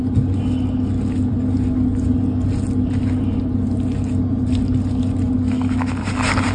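A silicone spatula stirring and squishing a moist rice-and-sausage mixture in a bowl, over a steady low hum. Near the end the scraping and rustling get louder as more rice is tipped in.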